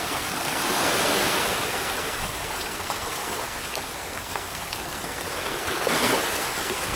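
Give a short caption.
Small sea waves washing in over rocks and shingle at the water's edge.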